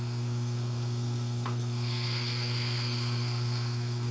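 A steady low hum with fainter overtones above it. A single soft click comes about halfway in, and a faint airy hiss follows for a couple of seconds.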